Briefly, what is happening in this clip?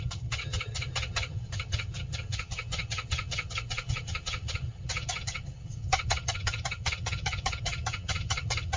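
Hake brush stippling dark paint onto watercolour paper.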